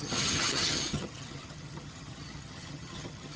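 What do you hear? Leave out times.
A clear plastic display box being handled and set down: light knocks.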